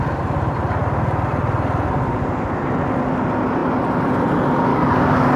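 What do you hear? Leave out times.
Engine and road noise from a vehicle travelling a rough dirt road.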